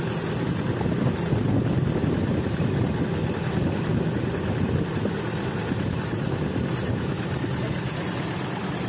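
Toyota Kijang Super's four-cylinder petrol engine idling roughly, with a ticking that the mechanic takes for a compression leak.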